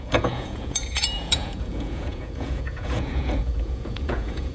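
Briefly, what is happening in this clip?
Scattered metal clinks, taps and scraping as fittings are handled and threaded into a Caterpillar fuel transfer pump's cast housing clamped in a vise, over a steady low hum.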